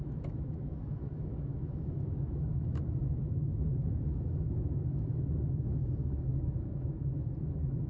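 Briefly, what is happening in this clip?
Car driving on a highway, heard from inside the cabin: a steady low rumble of engine and tyres on the road.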